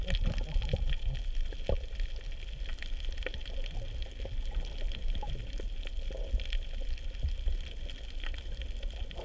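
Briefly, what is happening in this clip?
Underwater sound of a scuba dive heard through a camera housing: a low rumbling wash of moving water with irregular bubbling surges and scattered clicks, over a steady thin high tone.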